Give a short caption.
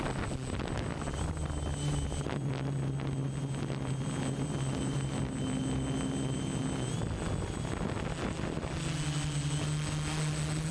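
Multirotor drone's electric motors and propellers buzzing steadily in flight, heard close up from a camera mounted on the drone.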